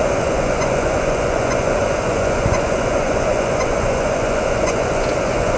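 Steady hiss with a few faint scattered ticks: the quiet background noise picked up by a body-worn camera's microphone while the wearer stands still.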